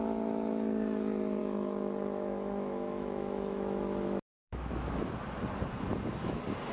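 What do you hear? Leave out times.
Heavy diesel trucks on the road: a close pass of a loaded truck with engine and tyre rumble.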